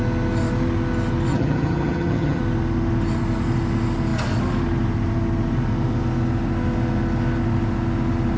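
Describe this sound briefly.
ASV RT-40 compact track loader running steadily, heard from the operator's seat, with a few short clanks along the way.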